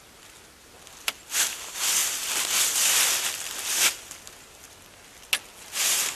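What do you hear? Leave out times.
Nylon mesh of a hammock bug net rustling as it is handled and pulled along a paracord ridge line, in several bursts with quiet gaps between, and three sharp clicks.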